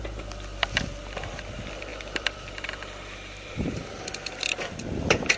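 A Fuji Thrill mountain bike setting off: scattered sharp clicks and ticks from the bike, coming thick and fast in the last two seconds, over a faint low hum that fades out about three and a half seconds in.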